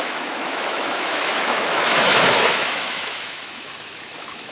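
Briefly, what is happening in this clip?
Small waves washing onto a sandy beach.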